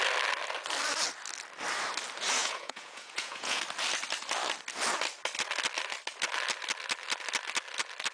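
Paintball marker firing, a fast, even string of sharp pops at about five a second that sets in about halfway through, after a stretch of more irregular noise.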